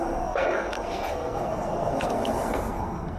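A single sharp bang about half a second in, taken for a gunshot, with a few fainter clicks over a steady rustling noise.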